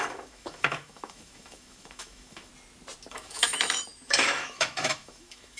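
China crockery and cutlery clinking and clattering as a table is laid: a few scattered knocks, with the brightest, ringing clink about three and a half seconds in.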